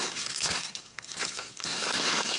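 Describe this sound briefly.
Irregular rustling and crackling of dry material, broken by sharp snaps.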